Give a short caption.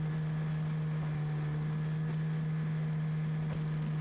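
Tohatsu 25 hp outboard motor running under way, a steady loud drone whose revs ease gradually lower over the half-minute.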